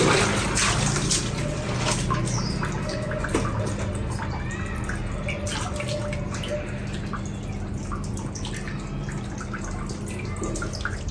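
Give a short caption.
Water dripping and lightly splashing.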